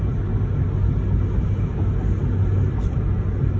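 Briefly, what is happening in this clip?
Steady low rumble of a car, heard from inside the cabin.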